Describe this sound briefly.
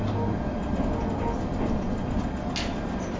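Interior running noise of a local electric train pulling slowly into a station platform: a steady low rumble from the wheels and car, with scattered sharp clicks.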